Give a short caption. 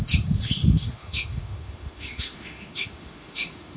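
Barn swallow chirping: short high calls repeated many times throughout, often in quick clusters.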